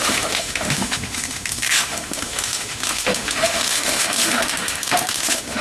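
A perforated metal skimmer stirring sugar syrup in an aluminium pot, clinking and scraping against the pot in quick irregular clicks, with syrup pouring back off the skimmer.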